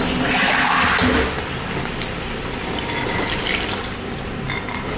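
Cold water poured from a glass bowl into a saucepan of boiling noodles, splashing into the pot to knock back the boil, with a sharp knock about half a second in. Then a faint bubbling with small ticks.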